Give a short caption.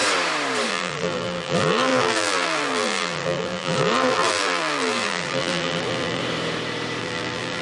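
Porsche 718 Boxster GTS 4.0's flat-six engine, free-revved through a fully open exhaust in a series of quick blips, each rising sharply and falling back. It pops and crackles on each overrun from an ECU pop-and-crackle tune. It settles to a steady idle briefly between runs of blips.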